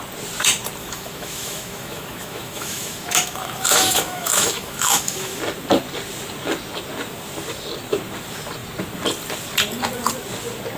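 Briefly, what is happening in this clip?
Close-up sounds of a person biting into and chewing smoked pork.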